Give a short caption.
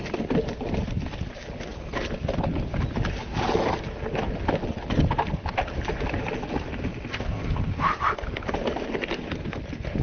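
Mountain bike riding down a rough trail: tyres on dirt and stones, with the bike rattling and knocking over bumps throughout.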